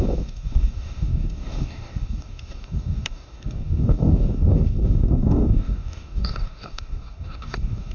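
Wind rumbling on a head-mounted action camera's microphone, mixed with clothing and grass rustling as the wearer gets up and moves along a bank. There is a sharp click about three seconds in and a few light clicks near the end.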